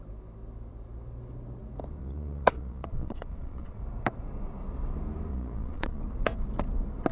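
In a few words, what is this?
car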